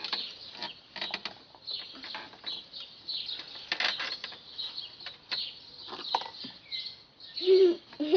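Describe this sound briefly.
Scattered rustling and crackling noise.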